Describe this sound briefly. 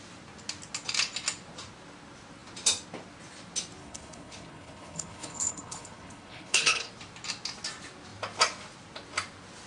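Metal tools and bolts clinking and tapping against engine and transmission parts during motorcycle assembly.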